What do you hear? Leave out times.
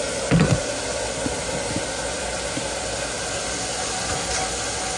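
Kitchen items being handled.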